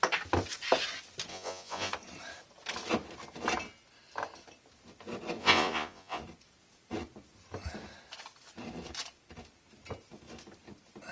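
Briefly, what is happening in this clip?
Rustling, scraping and irregular knocks of a dishwasher's drain hose, water line and power cord being fed through holes in a wooden sink cabinet.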